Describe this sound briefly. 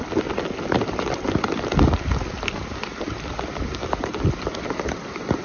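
Rain falling on a river, with many separate drop hits heard one by one over a steady hiss.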